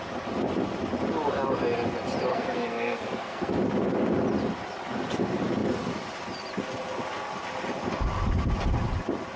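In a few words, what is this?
wind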